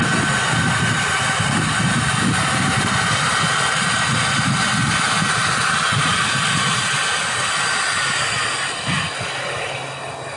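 Steady outdoor hiss with wind fluttering on the microphone, under a faint motor whine that fades out near the end as a pair of powered steel ranch gates swings shut.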